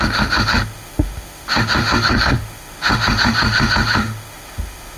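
Airsoft electric rifle firing three bursts on full auto, about ten shots a second. Each burst carries the whine of the gun's motor and gearbox under the rapid clicks.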